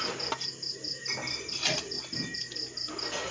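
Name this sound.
cricket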